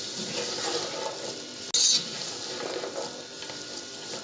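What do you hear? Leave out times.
Chopped okra frying in hot oil in a wok, sizzling steadily as it is stirred with a spatula.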